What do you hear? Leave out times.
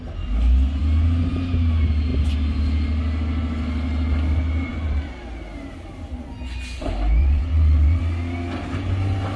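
Heavy diesel engines of dump trucks and a wheel loader running and revving, the low rumble rising and falling as the machines work.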